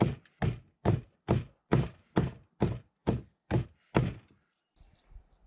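About ten heavy knocks struck in a steady rhythm, a little over two a second, stopping about four seconds in.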